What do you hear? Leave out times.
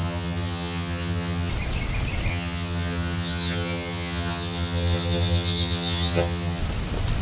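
Outdoor insect chorus: a steady high-pitched trill that runs in long stretches with short breaks, with scattered short chirps and calls over it and a low, even background rumble.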